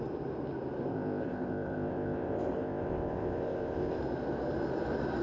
Soundscapes > Urban
voice 10 18-11-2025 tram
Tram, Rattikka, TramInTampere